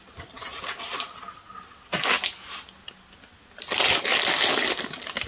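Clear plastic wrapping on a cardboard model-train box crinkling as the box is picked up and handled. A few faint rustles come first, and it gets much louder about three and a half seconds in.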